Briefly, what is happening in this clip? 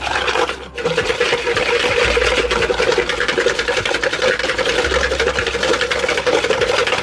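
Wire balloon whisk beating eggs and sugar in a mixing bowl, rapid steady strokes scraping and clattering against the bowl.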